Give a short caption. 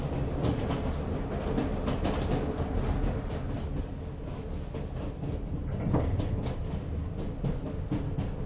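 Continuous loud rumble of a moving vehicle with frequent short clacks over it, typical of riding in a rail car.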